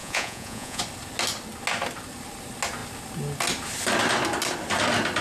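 Metal tongs clacking against a metal sheet pan of chicken wings as they are turned, five or six sharp clicks spread out. In the second half come two longer scrapes of metal on metal as the pan is dragged on the oven's wire rack.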